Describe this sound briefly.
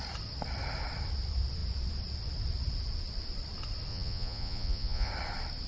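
Crickets trilling in a steady high-pitched drone over a low rumble, with three short bursts of sound.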